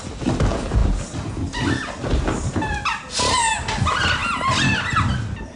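English bulldog snuffling and grunting in short bursts as it noses and mouths a plush toy, with a run of short, high squeaky sounds through the second half.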